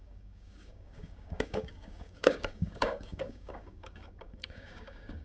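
A small flathead screwdriver prying at the clipped-in plastic top cover of a Hoover Jovis Cyclean handheld vacuum's handle, making a run of plastic clicks and scrapes. The loudest click comes about two seconds in, with a few more near the end.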